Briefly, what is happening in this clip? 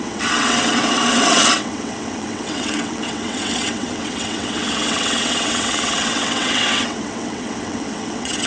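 Wood lathe running with a steady hum while a detail gouge cuts a spinning maple blank.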